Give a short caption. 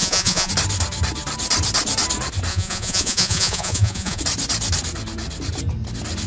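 A 240-grit hand file sanding the underside of a long artificial nail in quick back-and-forth strokes, with a few short pauses. This is the bevelling of the inside of the nail, which evens out the C curve and tapers it.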